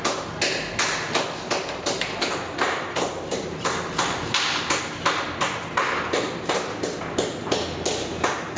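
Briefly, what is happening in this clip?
Butchers chopping beef on a steel work table.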